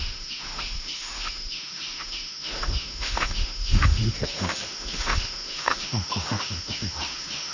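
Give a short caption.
Footsteps crunching through dry leaf litter and undergrowth.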